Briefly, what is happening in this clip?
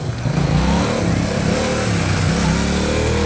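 A motorcycle engine revving up and down over and over as the bike accelerates and brakes through a tight cone slalom.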